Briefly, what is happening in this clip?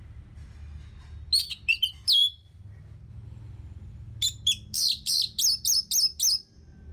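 Orange-headed thrush singing loudly.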